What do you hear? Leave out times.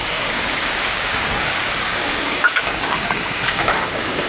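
Food frying in hot oil.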